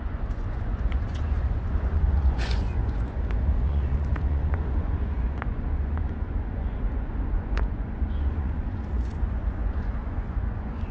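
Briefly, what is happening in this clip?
Kitten meowing.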